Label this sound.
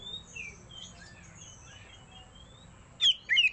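magpie-robin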